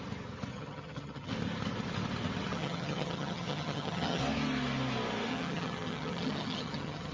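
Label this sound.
scooter engine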